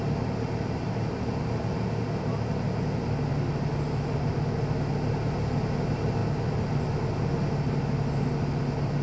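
Vehicle engine running steadily at low speed, heard from inside the cab as a continuous low drone with road and cabin noise, no changes or sudden sounds.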